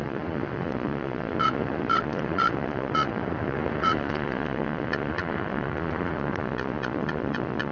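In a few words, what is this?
variometer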